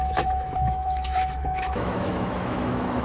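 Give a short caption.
Car on the move: steady engine hum and road noise.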